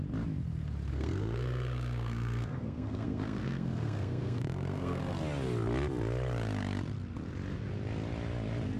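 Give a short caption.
Youth ATV (quad) engines revving up and down as racers ride along a dirt trail, their pitch rising and falling again and again as they pass close by.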